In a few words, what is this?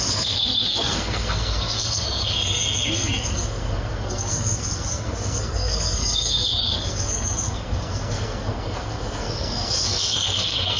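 bird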